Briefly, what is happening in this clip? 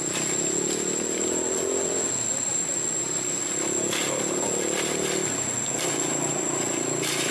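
Steady high-pitched insect drone, one unbroken tone throughout.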